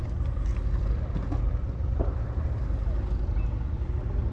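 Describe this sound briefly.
A steady low engine rumble with faint steady tones in it, and scattered light clicks and taps over it.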